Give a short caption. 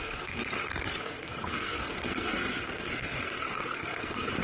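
A run of irregular clattering knocks.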